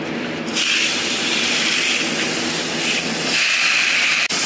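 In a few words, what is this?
garden hose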